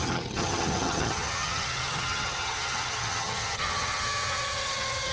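Hammer drill boring into cinder block with a masonry bit, running steadily and loudly. Its whine sinks slowly in pitch as the bit works into the block, with a brief dip about half a second in.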